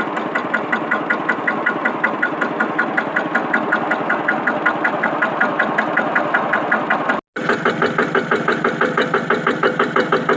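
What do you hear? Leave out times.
Single-cylinder horizontal diesel engine running steadily at working speed while it belt-drives an irrigation water pump, with a regular knocking beat.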